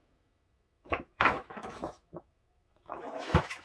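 Paper rustling as a large printed booklet is handled and its pages are turned, in a few short bouts with a soft thump about three and a half seconds in.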